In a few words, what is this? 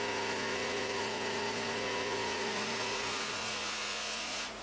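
polishing wheel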